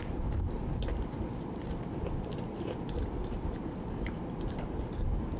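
A person chewing a mouthful of pizza, with scattered small wet clicks of the mouth.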